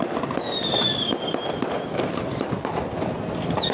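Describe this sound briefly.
Fireworks going off: a string of irregular sharp bangs, about a dozen, with two long whistles that fall slightly in pitch.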